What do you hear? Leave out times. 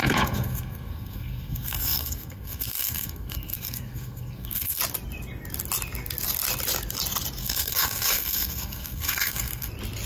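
Papery skin of a yellow onion crackling and tearing as it is peeled off by hand, with scattered sharp taps and knocks on a wooden cutting board.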